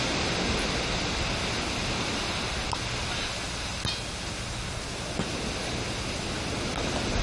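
A volleyball being struck by the players' hands and arms during a beach volleyball rally. There are four sharp hits, a second or a second and a half apart, the loudest about three and a half seconds in, over a steady low background rumble.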